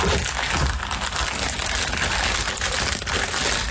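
Packaging of a mail-order parcel crinkling and rustling as it is handled and turned over to find the opening: a dense, continuous run of small crackles.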